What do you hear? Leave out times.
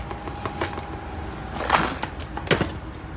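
Dry real bacon pieces being measured out and tipped from a container and measuring cup: a run of light clicks and rattles.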